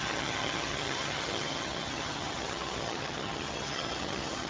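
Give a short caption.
Loud, steady industrial machinery noise: an even hiss and rumble with a few faint steady hums.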